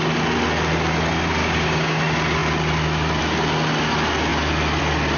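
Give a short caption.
Kubota DC70 rice combine harvester's diesel engine running steadily while it harvests, its drone under a dense noisy wash of machinery.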